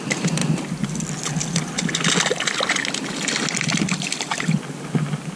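Small clicks and ticks of fishing tackle being handled (pliers, lure and line), with a light trickle and slosh of lake water at the shore.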